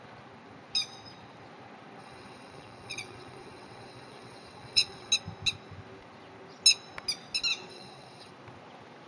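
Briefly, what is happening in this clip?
Grey-headed lapwings giving sharp, high calls in quick clusters of two to four notes, the territorial alarm calls of a breeding pair.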